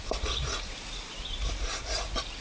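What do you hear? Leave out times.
Large knife slicing raw pork on a wooden chopping block: soft scraping and cutting with occasional sharp knocks of the blade on the wood. Faint bird calls in the background.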